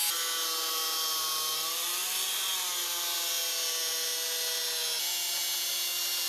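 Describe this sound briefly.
Angle grinder with a cut-off disc cutting through the steel of an old circular saw blade: a steady, loud grinding whine whose pitch wavers as the disc bites into the metal. There are a few short breaks in the cut.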